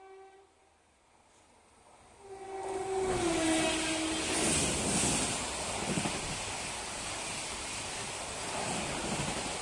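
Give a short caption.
Shatabdi Express passenger train passing close at full speed. The locomotive horn sounds briefly.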